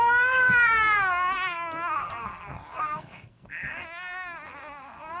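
A small infant crying: one long wavering wail, then after a brief break a string of shorter cries.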